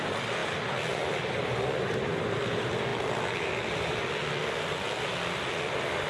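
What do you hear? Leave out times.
Several mini motocross bikes' small four-stroke engines revving together on the track, an unbroken steady din.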